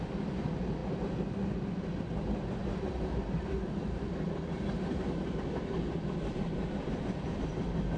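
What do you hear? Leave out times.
Freight cars of a long mixed manifest train rolling past close by: a loud, steady rumble of steel wheels on rail.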